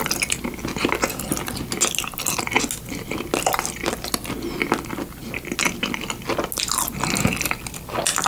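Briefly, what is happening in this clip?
A man biting and chewing gorgonzola pizza topped with honeycomb, close to the microphone.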